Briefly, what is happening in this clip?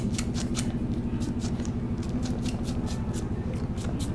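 Two-month-old kitten suckling on its owner's sweater.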